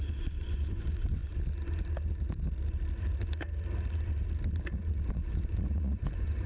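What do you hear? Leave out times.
Loud, steady wind rush buffeting the microphone of a camera mounted on a road bicycle's stem during a high-speed descent.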